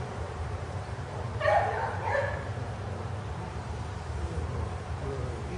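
A dog barks twice in quick succession about one and a half seconds in, over a steady low background rumble.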